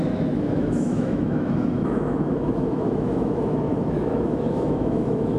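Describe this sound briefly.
A steady, loud mechanical rumble with a few brief, faint high squeaks.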